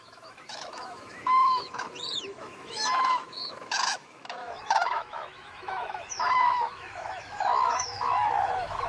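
A flock of cranes calling: many loud, overlapping trumpeting calls, with higher, sweeping chirps mixed in.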